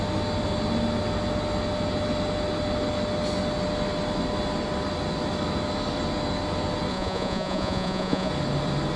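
Steady mechanical hum inside the enclosed glass cabin of an observation wheel, with a faint steady whine over it.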